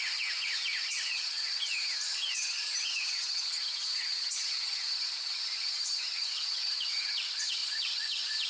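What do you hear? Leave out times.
Birds chirping and singing over a steady high-pitched insect drone.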